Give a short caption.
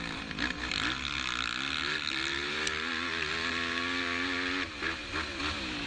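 Yamaha YFZ450 quad's single-cylinder four-stroke engine under race throttle, revving up and falling back again and again through gear changes and corners, heard over wind noise on the helmet-mounted microphone.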